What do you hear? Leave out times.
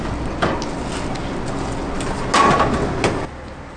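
A run of knocks and clatters from hard objects.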